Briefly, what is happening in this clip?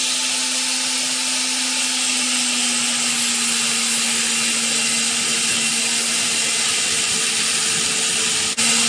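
Black & Decker angle grinder with a thin cutting disc running steadily and cutting into a metal gear blank, gashing out the teeth of a worm wheel.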